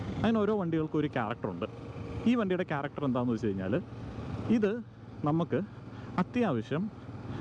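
A man talking in bursts throughout, over a steady low vehicle and road noise from the ride.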